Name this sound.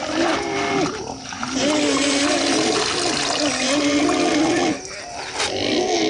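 water bucket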